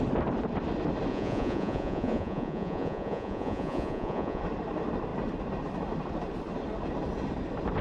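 Passenger train running along the track, heard from on board: a steady rumble of wheels and carriage.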